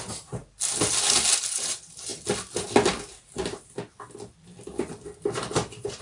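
Craft paper and tape being handled and torn: a run of short rustles and scrapes, with a longer tearing sound from about one to two seconds in.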